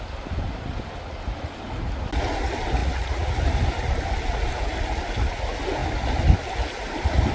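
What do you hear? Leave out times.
Shallow river water running past stone bridge piers, a steady rushing hiss, with wind gusting on the microphone. The background changes abruptly several times.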